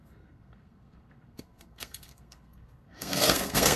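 A few small clicks of sprue cutters snipping a plastic part from its sprue. About three seconds in, a louder scraping, rustling noise for about a second.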